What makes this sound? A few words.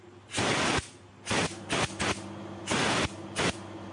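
spray nozzle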